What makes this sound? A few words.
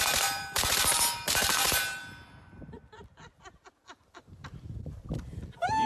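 rifle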